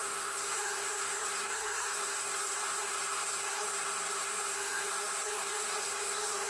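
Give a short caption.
GP10050 CNC milling machine's spindle cutting 1.5 mm brass sheet with a small end mill at a 500 mm/min feed: a loud, steady whine with a hiss above it, unchanging throughout.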